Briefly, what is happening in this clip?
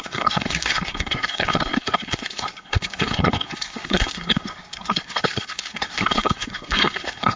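Irregular metallic knocks, clicks and clunks as a car's front driveshaft, with its freshly greased inner CV joint, is worked and jostled behind the hub while being fitted back in.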